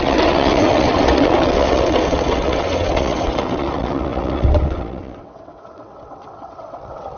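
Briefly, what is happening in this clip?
Garden-railway model diesel locomotive and wagons running along the track: a steady running rumble with light clicks from the wheels.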